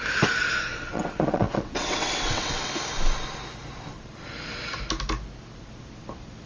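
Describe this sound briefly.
Sparse computer keyboard keystrokes, a few at a time with pauses, as text is corrected.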